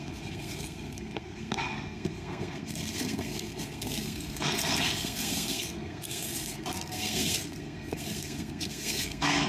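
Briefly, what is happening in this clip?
Dry soybean chaff, pod pieces and broken seed, scraping and crackling against a plastic tray in irregular bursts, over a low steady hum.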